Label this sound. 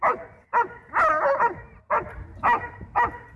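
dog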